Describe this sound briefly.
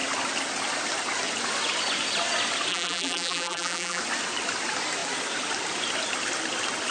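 Steady rush of flowing water, with a crowd's voices rising over it now and then.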